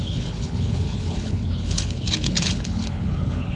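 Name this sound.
clicks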